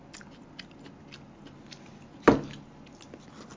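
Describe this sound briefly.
A person chewing a toasted egg-and-cheese sandwich.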